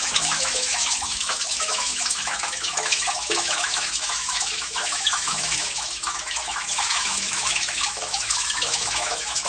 Soundscapes > Other
Water falling into a tank
Date and Time: 17/05/2025 9h17 am Venue: Moreira do Lima, Ponte do Lima Sound type: Signal- usually keynote sound but deliberately emphasized Type of microphone used: Iphone 14 omnidirectional internal microphone (Dicafone was the application used) Distance from sound sources: 1m
falling, nature, tank, water